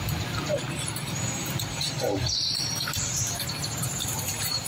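A few short, faint, high-pitched animal squeaks and chirps, bunched about two and a half to three seconds in, over a steady low background rumble.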